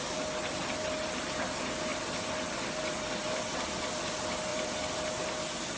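TRUMPF TC 500 R CNC turret punching machine running without punching: a steady mechanical hum and hiss with a steady mid-pitched whine that drops out briefly about five and a half seconds in.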